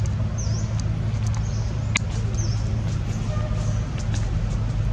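Outdoor ambience: a high, dipping chirp repeated about once a second over a steady low hum, with one sharp click about two seconds in.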